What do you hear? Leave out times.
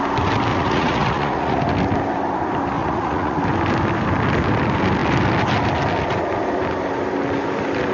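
Wind blowing across the microphone: a steady, loud rushing noise heaviest in the low end.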